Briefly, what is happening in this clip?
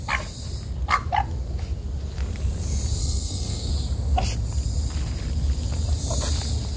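Loud cicada chorus: a steady, high-pitched drone that swells and fades in pulses.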